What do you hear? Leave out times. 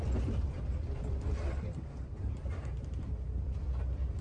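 Mercedes-Benz OH 1521 bus running, a steady low engine and road rumble heard from inside the cabin.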